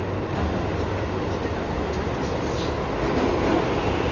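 Inside a Tokyo Metro subway car running along the line: a steady low rumble of wheels on rail, with a few faint high clicks and rattles.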